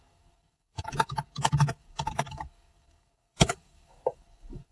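Computer keyboard being typed on: quick runs of key clicks as a command is entered, then one single, sharper keystroke about three and a half seconds in.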